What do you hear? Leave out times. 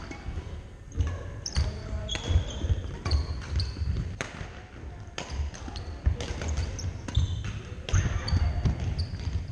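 Badminton rally on a hardwood gym floor: repeated sharp racket hits on the shuttlecock, sneakers squeaking briefly, and feet thudding on the wood.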